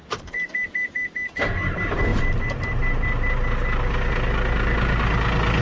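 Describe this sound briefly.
A couple of clicks.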